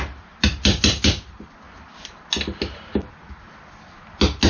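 Hammer tapping a small drift against the fork protector on a Suzuki SV1000 front fork leg to work it loose, in quick groups of light strikes: about four half a second in, a few scattered ones, then about six near the end.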